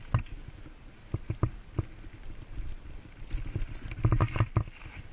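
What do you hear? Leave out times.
Mountain bike ridden fast over a dirt forest trail: tyre rumble with the frame and chain rattling and knocking over bumps.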